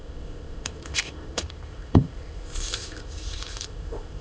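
Handling noises: a few sharp clicks and a dull knock, then a brief rustle about halfway through, over a low steady hum.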